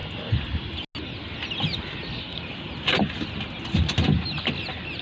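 A few sharp knocks and clatters over a steady hiss. The loudest comes about two and a half seconds in and a quicker cluster follows near the end, as a fishing net is handled in a small wooden outrigger canoe.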